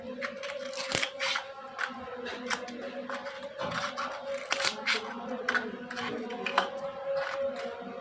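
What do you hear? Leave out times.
Scissors snipping through the rim of a thin thermocol (polystyrene foam) bowl, a string of short, sharp, irregular snips and crunches as slits are cut one after another. A steady low hum runs underneath.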